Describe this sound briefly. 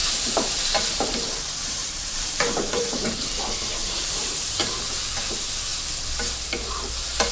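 Pork neck pieces and sliced shallots sizzling in oil in a stone-coated nonstick wok, with a wooden spatula stirring and scraping against the pan. A steady high sizzle runs under irregular knocks and scrapes of the spatula.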